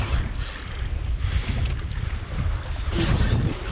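Wind buffeting the microphone and choppy water against a small boat's hull, with two short hissing bursts, the longer one in the second half.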